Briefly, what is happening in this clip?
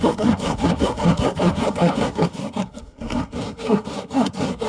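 Hand sawing through a cottonwood branch with a reciprocating-saw blade fitted in a metal tube handle, rasping with each push and pull. A few strokes, a short pause.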